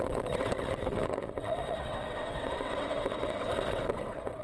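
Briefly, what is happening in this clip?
Traxxas E-Maxx electric RC monster truck driving fast over grass, heard from its onboard camera: the electric motors and drivetrain whine with a steady rushing noise from the ride.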